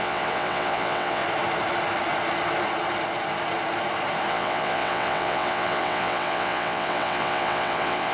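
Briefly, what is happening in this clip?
Airliner jet engines running steadily, a continuous rushing noise with a thin steady whine. An Airbus A320-family jet is on its takeoff roll and a Boeing 737 is on the taxiway close by.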